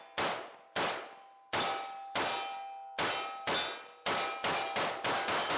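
AK-47 rifle shots, about a dozen, spaced roughly half a second apart and then coming faster from about three and a half seconds in as the magazine is emptied. Each shot leaves a ringing tail, with the clang of hit steel targets ringing under it.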